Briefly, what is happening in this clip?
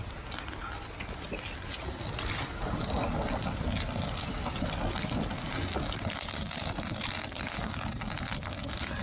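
A small kindling fire crackling and popping as it catches.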